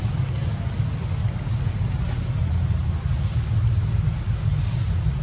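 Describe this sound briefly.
Outdoor ambience: a steady low rumble.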